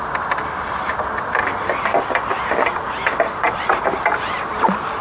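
Irregular light clicks and rubs of fishing pole and tackle being handled, starting about one and a half seconds in, over a steady outdoor hiss.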